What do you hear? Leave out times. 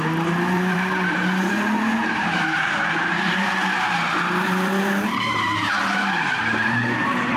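Drift car sliding sideways through a gymkhana course.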